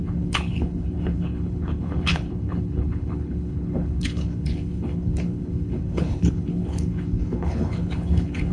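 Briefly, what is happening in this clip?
Close-miked chewing and mouth sounds of a man eating rice and beef bopis by hand, with irregular clicks and smacks, over a steady low hum.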